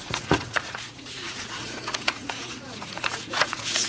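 Paper rustling and crinkling as a large manila envelope and the sheets inside it are handled, with scattered sharp crackles of paper.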